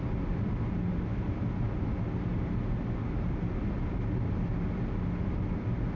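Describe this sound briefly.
Steady drone of an aircraft in flight heard from inside the cabin: engine and airflow noise with a low rumble, unchanging throughout.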